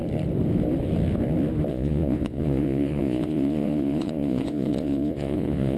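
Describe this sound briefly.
Motocross bike engine heard up close from the bike itself, revving up and down over and over as the rider accelerates, shifts and backs off through the turns.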